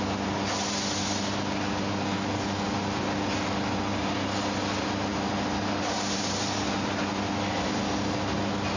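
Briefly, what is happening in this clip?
Steady hum of fertiliser plant machinery running.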